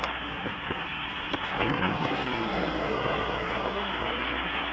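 Steady rocket-engine roar with a few faint clicks, getting louder about two seconds in.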